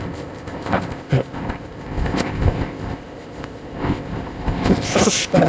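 Low rumble of road traffic passing on the street outside, with short bits of talk near the start and near the end.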